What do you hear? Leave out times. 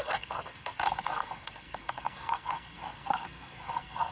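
Knife blade prying and scraping at the lid of a small metal gel-fuel tin from a Swiss army stove: irregular metallic clicks, taps and scrapes, some with a slight ring.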